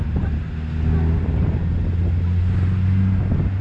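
Quad bike (ATV) engine running steadily under way, its low drone shifting slightly in pitch, with a few short knocks just after the start.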